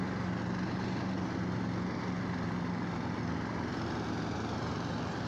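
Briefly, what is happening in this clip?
Small petrol engine of a DraXter motorized snow tow running steadily as it pulls a sled through snow.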